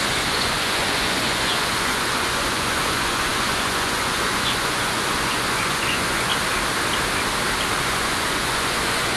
灰瑤子溪, Tamsui Dist., New Taipei City - Stream and Bird sounds
Stream and Bird sounds
Tamsui District, New Taipei City, Taiwan, 16 April 2016, ~08:00